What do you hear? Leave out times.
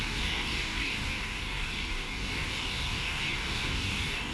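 Dirt bike engine running steadily under way, mixed with heavy wind rumble on a helmet-mounted camera.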